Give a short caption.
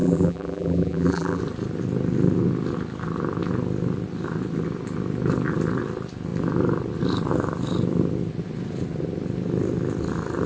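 Oriental cats purring quietly and steadily while curled up together.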